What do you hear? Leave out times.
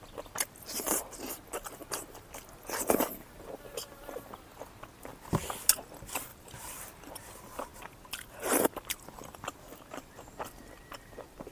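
Close-up chewing and biting of a mouthful of food eaten by hand, in scattered short clicks and wet mouth sounds, with the scrape of fingers gathering leftovers across a wooden plate.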